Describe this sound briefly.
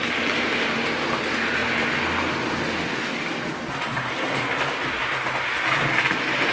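00 gauge model trains running on the layout's track: a steady rattling of small wheels over the rails.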